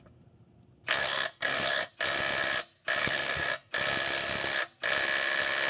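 Bosch IWBH182 18-volt brushless cordless impact wrench hammering on a truck lug nut torqued to 128 foot-pounds, in about six loud trigger bursts with short pauses, starting about half a second in. It takes a while to break the nut loose: the tool is short on power for the job.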